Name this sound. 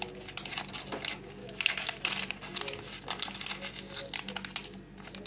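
food wrapper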